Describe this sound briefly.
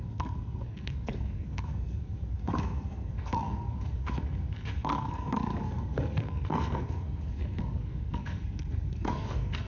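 A handball rally: a hard rubber handball slapped by hand and bouncing off the concrete ground and wall, an irregular string of sharp smacks, many with a short ringing ping after them.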